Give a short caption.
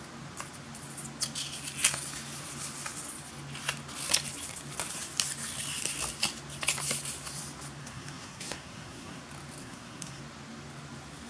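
Hands handling a paper instruction leaflet and light cardboard-and-plastic packaging: scattered bursts of paper rustling and crinkling with small clicks and taps.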